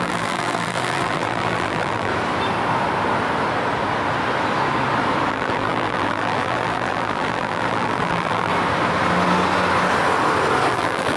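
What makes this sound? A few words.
train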